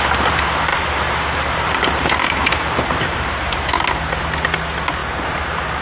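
Handling noise from a handheld camera rig: a steady low hum under scattered light clicks and creaks, with a small cluster of knocks about four seconds in.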